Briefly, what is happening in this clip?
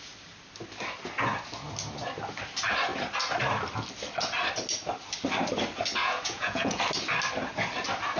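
Two dogs, a black puppy and a larger golden-red dog, play-fighting and vocalising in a dense, irregular run of short sounds.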